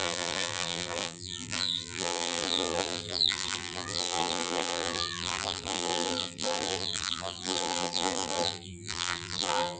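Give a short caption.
Freshwater mussel shells clacking against each other and the metal basin, with water sloshing, as a hand stirs and washes them.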